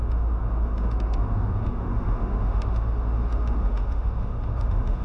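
Volkswagen Saveiro pickup driving at highway speed, heard from inside the cab: a steady low engine and road rumble with tyre noise.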